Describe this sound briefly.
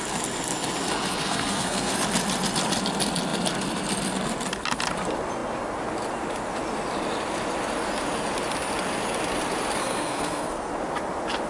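Kato/Peco model of the Ffestiniog Railway locomotive 'Prince' running on the layout: a small electric motor whirring and wheels rolling on the track, with occasional sharp clicks. The sound shifts abruptly a few times.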